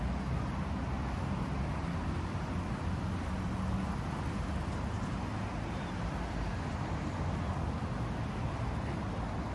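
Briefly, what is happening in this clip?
City street traffic noise: a steady rumble of cars and other road vehicles.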